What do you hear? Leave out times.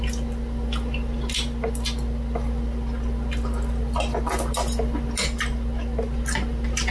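A person chewing and eating boiled chicken and rice close to the microphone.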